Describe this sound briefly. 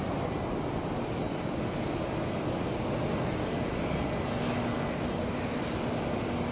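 Jet aircraft engines running on the apron.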